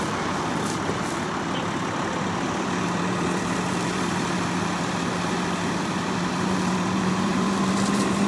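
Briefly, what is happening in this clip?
Fire engine's pump and engine running steadily.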